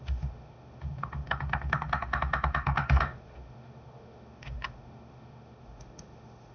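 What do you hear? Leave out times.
Computer keyboard and mouse.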